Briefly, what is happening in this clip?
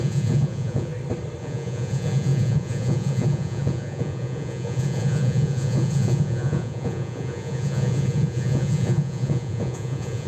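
Trenitalia Frecciarossa high-speed train rolling past along a station platform: a steady wheel rumble with clicks over the rail joints.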